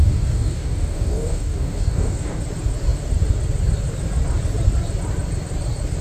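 Insects chirping steadily in a high, even drone, over a low, uneven rumble.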